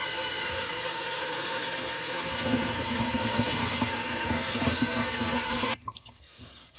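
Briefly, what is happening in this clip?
Kitchen tap running into a stainless steel sink.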